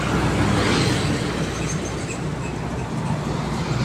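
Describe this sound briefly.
Road traffic passing close by: trucks and motorcycles drive past one after another, their engine and tyre noise swelling as each one nears.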